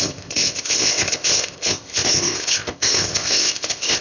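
Metal cutlery and kitchen utensils clinking and rattling against a stainless wire-mesh drawer organiser as they are handled, in a quick run of irregular clicks and chinks.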